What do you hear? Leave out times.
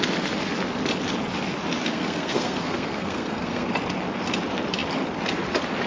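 Mountain bike tyres rolling over a rough path: a steady crunching hiss with many small crackles and ticks.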